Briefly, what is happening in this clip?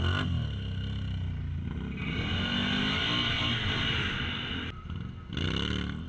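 Can-Am ATV's V-twin engine revved in hard throttle bursts for wheelies: four longer surges, with short sharp blips and knocks between them.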